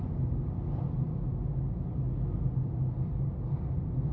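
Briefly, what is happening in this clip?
Steady low hum of a car's engine and tyres heard from inside the moving car in city traffic, with a few brief swells from passing vehicles.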